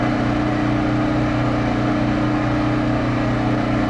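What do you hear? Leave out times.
A steady motor drone, like a small engine running at a constant speed, holding one pitch throughout over a continuous hiss.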